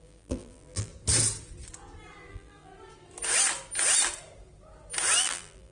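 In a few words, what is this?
cordless drill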